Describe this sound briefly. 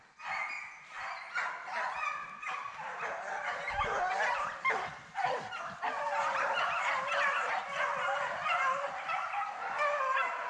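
Pack of beagles baying as they run a rabbit track, many voices overlapping.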